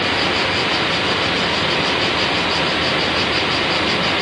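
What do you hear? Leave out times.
Insects chirring in a steady chorus, with a fast, even pulsing high in pitch over a constant hiss.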